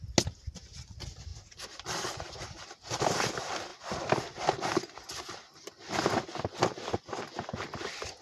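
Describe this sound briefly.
Gear being handled in an open military-style MOLLE backpack: irregular rustling and shuffling of fabric and contents.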